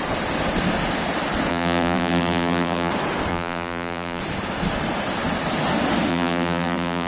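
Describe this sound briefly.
Sea waves washing and breaking against a rocky shore.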